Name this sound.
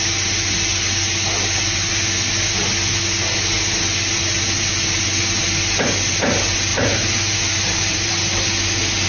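spray foam rig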